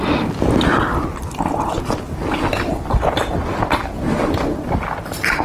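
A man chewing boiled sea bream with his mouth open, close to the microphone: a steady run of wet chewing and small mouth clicks. A sharp click about five and a half seconds in is the loudest sound.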